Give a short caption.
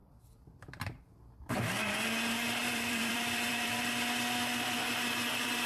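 Hand (immersion) blender mixing crepe batter of flour, eggs, melted butter and salt in a tall plastic jar.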